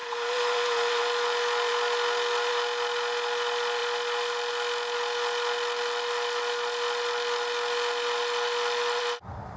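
12-inch Atlas lathe running with a high-speed steel tool turning a brass flywheel, a steady whine over the machine noise. It cuts off abruptly near the end, leaving a low hum.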